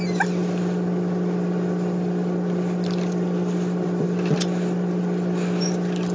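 Steady low hum with a few overtones, with a short rising squeak about half a second in and a faint tap about four and a half seconds in.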